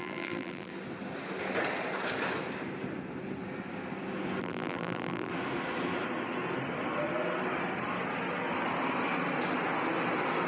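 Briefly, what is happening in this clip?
Berlin U-Bahn train starting off from an underground platform.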